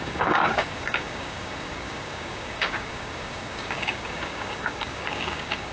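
Small metal parts and a hex key clicking and tapping while parts are fitted to a machined aluminium engine casing. A louder clatter about half a second in, then a run of light ticks.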